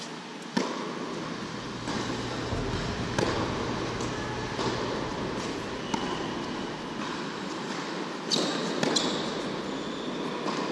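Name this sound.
tennis ball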